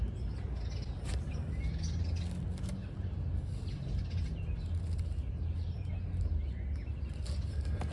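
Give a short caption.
Birds chirping faintly over a steady low rumble, with a few soft ticks and rustles.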